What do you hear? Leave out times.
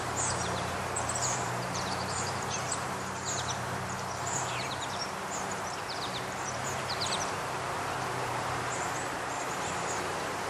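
Many short, high chirps from small birds, scattered throughout, over a steady low hum and outdoor background noise.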